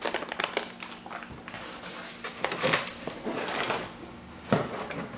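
Rummaging in a cardboard shipping box: irregular rustling, scraping and knocks of cardboard and packaged items being handled, with a couple of louder knocks.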